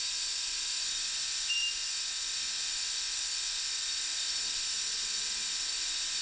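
Steady hiss with several faint high steady tones running through it, and a short high beep about one and a half seconds in and again near the end.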